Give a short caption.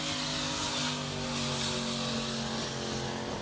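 Turbocharged LS1 V8 of a Holden VY Commodore SS held high in the revs during a powerskid, the rear tyres spinning and squealing in a loud hiss.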